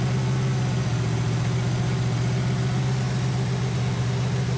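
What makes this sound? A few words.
car engine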